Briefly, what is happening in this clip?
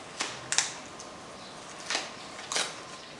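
Masking tape being peeled off freshly painted engine casings and crumpled by gloved hands.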